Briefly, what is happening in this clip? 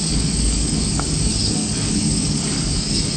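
Steady high-pitched chorus of insects, with a low rumble underneath.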